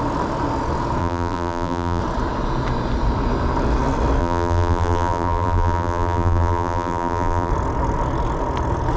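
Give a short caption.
Rad Rover fat-tyre e-bike rolling slowly on asphalt under pedal assist: a steady whine from its 750 W rear hub motor over tyre noise and a low rumble.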